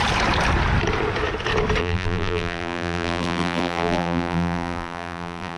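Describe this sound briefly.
Shallow seawater washing and splashing at the shoreline.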